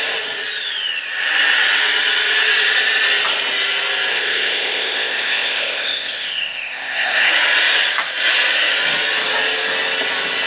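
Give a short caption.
Bruder Volvo A60H RC dump truck driving: its electric drive and gearing give a steady, gritty mechanical noise, mixed with the diesel engine sound of its onboard sound module. The noise eases off and picks up again several times as the truck slows and moves off.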